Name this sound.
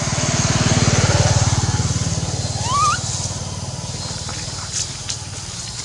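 animal call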